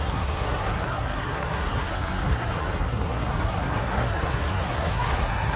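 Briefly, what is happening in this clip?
NASA RS-25 liquid-fuel rocket engine (developmental engine E0525) firing steadily during a hot-fire test: a dense, unbroken roar heaviest in the low end, with no change in level.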